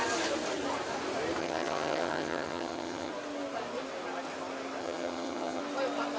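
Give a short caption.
Vaporetto water bus under way.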